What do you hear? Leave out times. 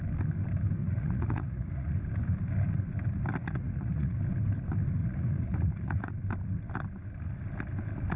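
Wind buffeting a handlebar or helmet camera's microphone and bicycle tyres rumbling over a rough dirt track, with frequent irregular knocks and rattles as the bike jolts over bumps.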